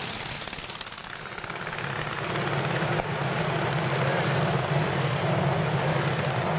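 Pre-1910 antique racing motorcycle engines running hard on a dirt track. The sound dips as a bike passes close and moves away about a second in, then rises again as more bikes come round.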